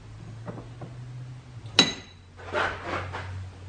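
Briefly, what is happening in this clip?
Metal clinks and scrapes as a steel Clipper belt lacer is handled in a cast-iron bench vise.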